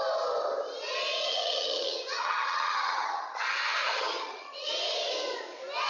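A group of young children shouting together in short, loud phrases, about one a second, in a steady rhythm.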